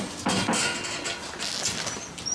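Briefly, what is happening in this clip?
Flatcoated retriever puppies pattering about on a wooden floor with light scattered clicks.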